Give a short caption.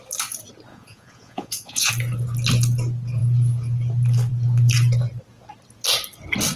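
Close-miked eating sounds: chewing, lip smacks and crunching as fried tilapia and rice, eaten by hand, are chewed, heard as many short wet clicks and crackles.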